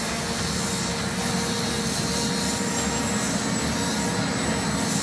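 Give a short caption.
Diesel engines of a heavy military truck and a wheel loader running steadily, a constant drone with a thin high whine above it.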